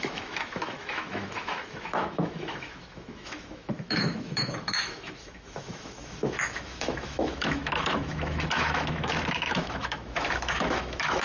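Glass bottles and jars clinking and knocking as they are handled among plastic bottle crates, with a few bright ringing glass clinks about four to five seconds in.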